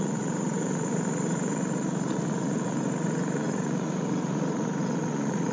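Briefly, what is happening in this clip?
Engine running steadily on the boat, a constant drone.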